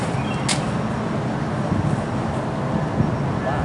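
Outdoor ambience with a steady low rumble and faint bird chirps, broken by one sharp click about a second in.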